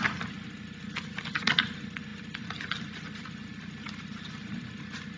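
Bible pages being turned and rustling at a pulpit microphone: a few short, faint rustles and clicks, the clearest near the start and about one and a half seconds in, over a steady low hum of room tone.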